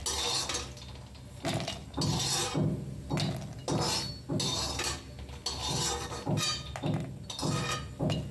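Perforated steel skimmer scooping dry-roasted makhana (fox nuts) from a kadhai and tipping them into a steel mixer-grinder jar: repeated metal scrapes and clinks, a little under two a second, with the light seeds rattling into the jar.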